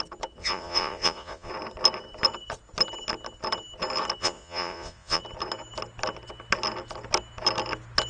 Morasko Nature Reserve - washer
a sound of a metal washer nailed to a wooden pole i found in the forest (sony d50)